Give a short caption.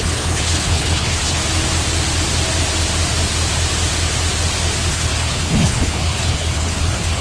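Low, steady drone of a passing cargo ship's diesel engine under an even rushing hiss of wind and water.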